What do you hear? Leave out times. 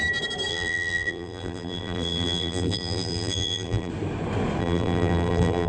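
Trams rolling past close by on street track, among them an older Ganz KCSV6 articulated tram.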